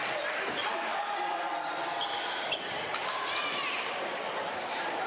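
Gym din during a basketball game: many voices from the crowd and the bench, with a basketball bouncing on the hardwood floor and sneakers squeaking, all echoing in the large hall.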